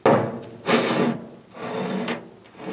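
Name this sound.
engraving pen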